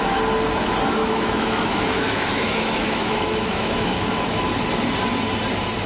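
Passenger train running on the rails: a loud, steady rumble with faint steady whining tones through it.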